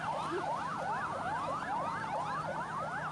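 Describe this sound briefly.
Several emergency-vehicle sirens sounding at once, their rapid rising-and-falling yelps overlapping continuously.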